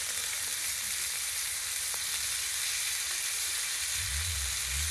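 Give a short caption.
Lamb chops sizzling on a fire-heated stone slab, a steady dense frying hiss, with a low wavering hum underneath.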